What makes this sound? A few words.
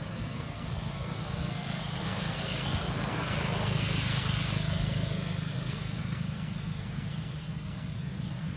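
ambient noise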